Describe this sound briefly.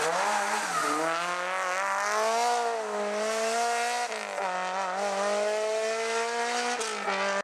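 Renault Clio rally cars driven hard up a hillclimb stage.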